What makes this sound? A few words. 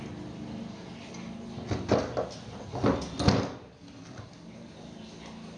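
metal parts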